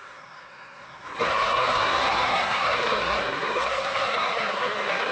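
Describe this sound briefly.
Brushless motors and three-blade propellers of a 5-inch FPV quadcopter whining, the pitch rising and falling with the throttle.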